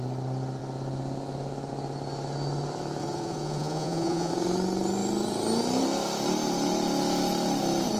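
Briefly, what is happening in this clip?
Turbocharged diesel pickup truck pulling a weighted sled at full power.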